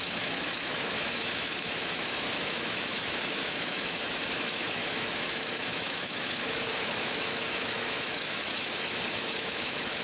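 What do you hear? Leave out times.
Bullard vertical turret lathe running under power, a steady, even machine noise with a faint tone that comes and goes.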